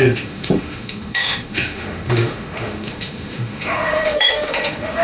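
Plates, bowls and a glass clinking and knocking on a dining table while rice is mixed and eaten by hand, in a handful of separate sharp clinks; the loudest comes about four and a half seconds in.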